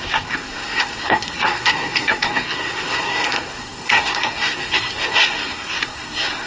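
Scattered metallic clinks and knocks of hand tools against a hot railroad spike and a steel vise as the spike is twisted and freed from the vise. The knocks are irregular, about ten of them, with the sharpest one about four seconds in, over a faint steady hum.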